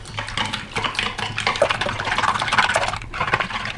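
Wire whisk beating raw eggs with chopped vegetables in a plastic bowl: a fast, continuous patter of clicks as the wires strike the bowl, easing off near the end.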